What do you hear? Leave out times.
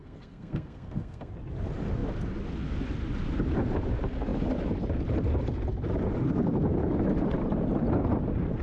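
Mountain bike ridden fast down a dirt trail.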